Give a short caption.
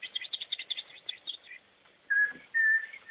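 Caged parrots whistling.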